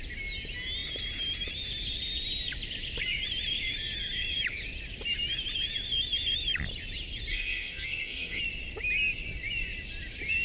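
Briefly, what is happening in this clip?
Many wild songbirds singing at once in the surrounding forest: overlapping chirps and warbling phrases, with a steady high hiss and a few faint clicks.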